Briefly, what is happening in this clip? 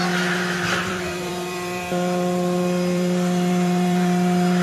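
Electric drive of a four-wheel independent steering test vehicle running: a steady low hum with overtones.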